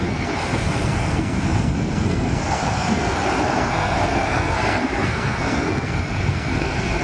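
Ocean surf breaking and washing up the shore, with wind buffeting the microphone in a steady low rumble.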